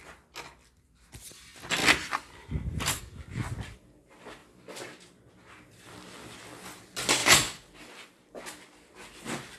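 Wooden cupboard doors being handled, opened and shut: a series of separate knocks and bumps, the loudest about seven and a half seconds in.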